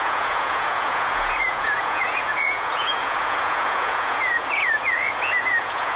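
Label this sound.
bird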